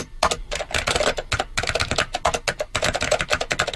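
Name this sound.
keyboard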